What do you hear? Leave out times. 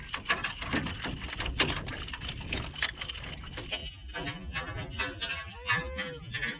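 Wind buffeting the microphone in an open fishing boat, with repeated knocks and handling noise from rod, reel and gear while a hooked redfish is fought and brought aboard.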